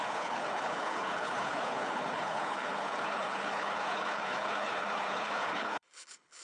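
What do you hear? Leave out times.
Tatra 8x8 truck's diesel engine running steadily at working speed while its tree spade lifts a root ball, with a few short air-release hisses.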